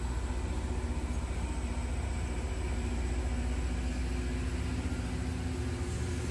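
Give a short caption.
Loram rail grinder train passing close by.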